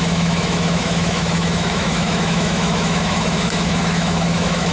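Steady low machine hum, with one short click a little past halfway.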